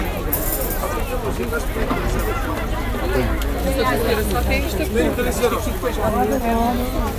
Fundão, Portugal - Soundwalk Mercado do Fundão
5 August